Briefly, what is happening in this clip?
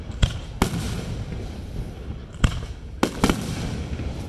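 Aerial firework shells bursting one after another: sharp bangs at uneven intervals.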